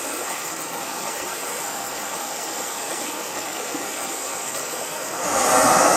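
Steady rushing of a river. About five seconds in, a louder steady hiss sets in and keeps going.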